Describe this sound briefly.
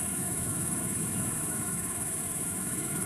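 Suburban electric multiple-unit train running away along the track, a steady rumble of wheels and motors with a faint mechanical hum as it recedes. A steady high-pitched hiss runs underneath.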